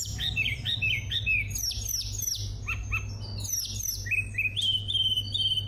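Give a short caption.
A caged tledekan pring songbird singing without pause: fast, varied phrases of loud high whistles, slurred notes and rapid trills. A faint low hum runs underneath.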